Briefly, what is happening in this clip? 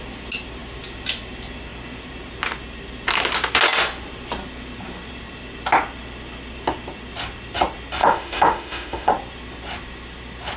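Scattered kitchen clinks and knocks: chopsticks and metal utensils tapping a stainless steel pot and being set down on the counter.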